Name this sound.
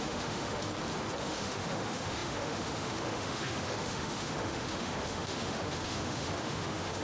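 rain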